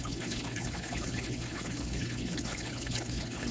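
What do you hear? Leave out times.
Aquarium filter outflow water trickling and splashing into the tank at the surface, over a steady low hum.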